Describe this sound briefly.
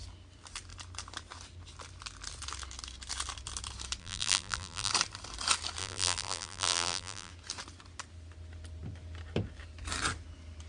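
A foil trading-card pack (2018 Panini Majestic football) being torn open and crinkled by hand.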